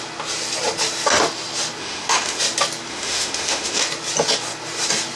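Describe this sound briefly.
Irregular metallic clinks and knocks of a metal hand tool and loose fasteners against the wood as an old wooden chair seat is pried loose and taken apart.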